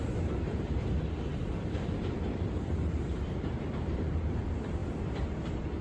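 Interior of an R142 subway car running at speed: a steady rolling rumble of steel wheels on the rails, with a few faint rail-joint clicks.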